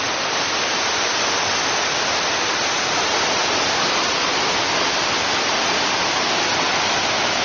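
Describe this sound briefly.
Tiffany Falls, a tall narrow waterfall, pouring into its gorge: a steady, even rush of falling water.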